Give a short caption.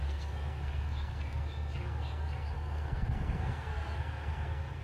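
Kubota L4708 tractor's diesel engine running steadily under load while pulling a disc harrow through the field.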